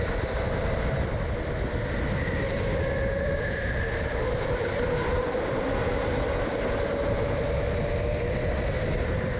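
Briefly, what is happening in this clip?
Electric go-kart running flat out, its motor whine rising and falling in pitch with speed, over a steady low rumble of the kart's chassis and tyres on the concrete track, heard from a camera mounted on the kart.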